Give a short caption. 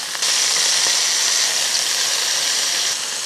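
Chicken breasts sizzling in hot oil in a stainless steel skillet while they are flipped with tongs.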